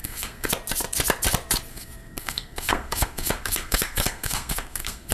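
A Romantic Confessions oracle card deck being shuffled by hand: a quick, uneven run of card clicks and flicks.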